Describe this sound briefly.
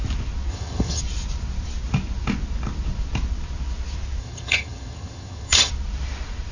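Soft scraping and tapping of a wooden stick digging pressed eyeshadow out of a small plastic compact, with scattered light clicks.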